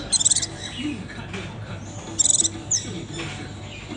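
White-eye (mata puteh) giving short, very high chirps in quick pulsed runs, once near the start and again twice about halfway through, over a low steady hum.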